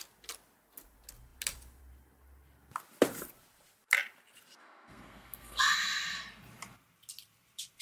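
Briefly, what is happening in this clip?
Paper liners and cardboard takeaway boxes crinkling and rustling loudly as they are handled and opened.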